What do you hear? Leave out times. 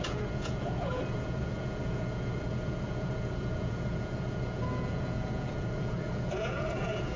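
Siemens Sysmex CS-2500 coagulation analyzer running: a steady hum from its motors and fans, with a few clicks and whirs from its moving sampling arm.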